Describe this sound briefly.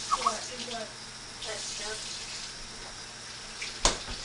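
Water running from a kitchen tap into the sink, a steady hiss.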